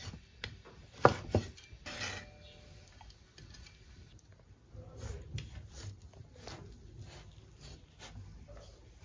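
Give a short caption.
Cleaver strokes tapping on a chopping board as sausage is sliced.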